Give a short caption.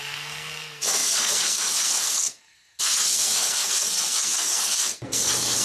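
Handheld power tool with a wire brush running against the car's underside, stripping loose undercoating, its motor pitch wavering as it bears on the metal.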